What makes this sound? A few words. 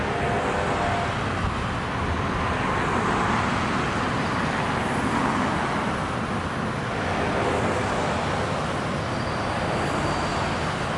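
road traffic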